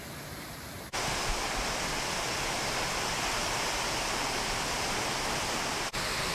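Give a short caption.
Waterfall: a steady rush of falling water over several cut-together shots.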